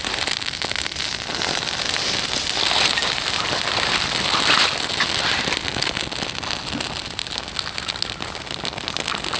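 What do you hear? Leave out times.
A knife shaving dry wood in a few sharp scraping strokes.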